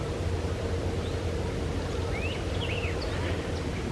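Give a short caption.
Songbirds calling in spring woods: short swooping notes repeated a few times and one rapid, even trill of about a dozen notes, over a steady low background rumble.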